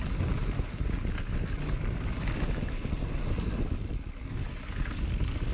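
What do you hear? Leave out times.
Mountain bike riding fast downhill on a dirt and rock singletrack: wind rushing over the microphone and the tyres rumbling, with a steady patter of small rattles and clicks from the bike over the rough ground.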